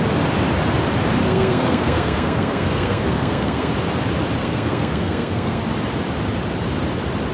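Huka Falls on the Waikato River: a torrent of white water rushing through a narrow rock gorge close below, a loud, steady rushing noise.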